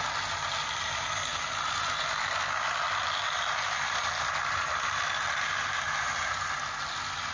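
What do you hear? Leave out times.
Battery-powered plastic toy train running steadily around its plastic track.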